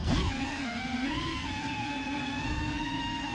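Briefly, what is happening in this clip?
Brushless motors and propellers of a GEPRC Cinelog 35 cinewhoop FPV drone.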